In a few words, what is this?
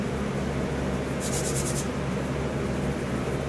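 pencil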